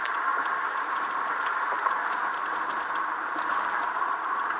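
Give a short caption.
Steady road and engine noise of a moving car, heard from inside the cabin through a dashcam, swelling briefly a few times.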